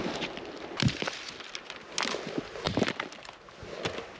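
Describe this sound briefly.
Dry dead sticks and twigs snapping as they are broken into kindling.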